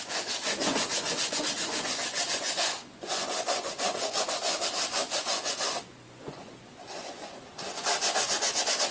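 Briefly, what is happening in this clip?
A nail brush scrubbing a fabric baseball cap with rapid back-and-forth strokes, the bristles rasping on the cloth.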